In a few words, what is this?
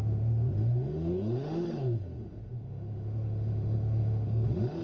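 motorcycle exhaust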